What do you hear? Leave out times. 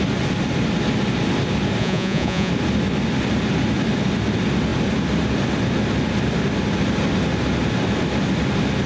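Steady cabin noise of an Embraer E170 airliner on descent: the low rumble of its twin GE CF34 turbofan engines and the air rushing past the fuselage, with a faint steady whine above it.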